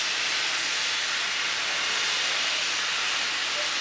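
Steam locomotive venting steam: a loud, steady hiss with no exhaust beats.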